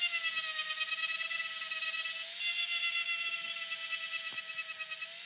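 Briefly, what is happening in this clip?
High-speed rotary tool with a grinding stone grinding down a toy car body: a steady high-pitched motor whine whose pitch repeatedly dips and recovers as the stone bites into the piece.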